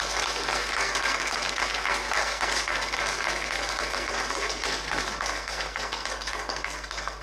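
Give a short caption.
Audience applauding.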